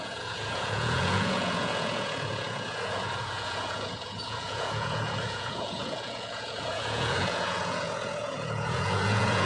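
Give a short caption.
Diesel engines of a JCB 3DX backhoe loader and a Sonalika DI 35 tractor running, with a bucket of soil tipped into the tractor trolley and a few sharp knocks. The tractor engine revs up in several swells as it pulls away with the loaded trolley.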